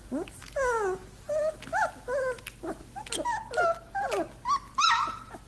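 Very young puppies whimpering and squeaking in a run of short, high calls, many sliding down in pitch, with one louder squeal about four and a half seconds in.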